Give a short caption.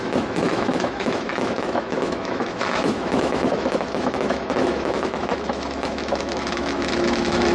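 Fireworks display going off.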